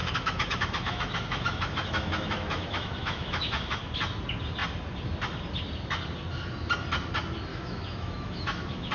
The play ground in JHONGI elementary school - Birds singing and people exercising 小鳥鳴叫與人們運動聲
Birds singing and people exercising in the play ground.